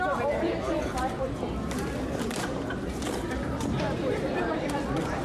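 Indistinct chatter from a group of people gathered close together, with scattered light clicks and rustles as a large cardboard box is worked open.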